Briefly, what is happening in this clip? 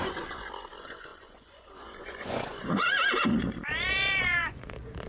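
A run of different animal calls.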